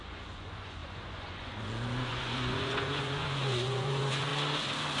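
Nissan Micra hatchback driven hard through a slalom on wet tarmac: its engine note picks up and climbs under acceleration about two seconds in and drops back near the end, over a steady hiss of the tyres throwing water spray.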